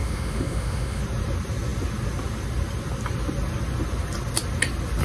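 Steady low room noise in a small office, with a few faint sharp clicks in the last second or two.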